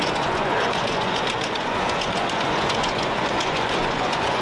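Steady din of a busy exhibition hall with HO scale model trains running on the layout: an even wash of noise with no single event standing out.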